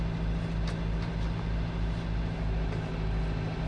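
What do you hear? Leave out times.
Diesel engine of heavy paving equipment running steadily at a constant speed, with an even low throb.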